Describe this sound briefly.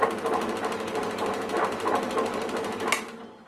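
Tabletop wet grinder running: its electric motor hums steadily under the rough grinding noise of two stone rollers turning in the drum as they grind soaked rice into batter.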